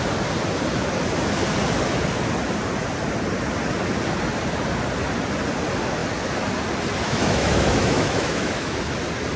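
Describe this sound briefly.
Mediterranean sea waves breaking on a beach.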